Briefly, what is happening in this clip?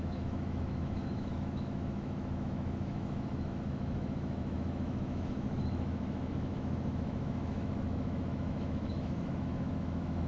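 Cummins ISBe5-225B six-cylinder diesel engine of an Alexander Dennis Enviro200 Dart bus running with a steady, unchanging note.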